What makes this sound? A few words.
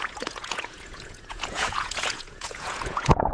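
water splashing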